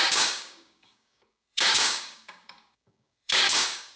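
Nail gun firing three times, about a second and a half apart, driving 1-inch nails to fasten a glued wooden drawer stop: each shot a sharp double crack.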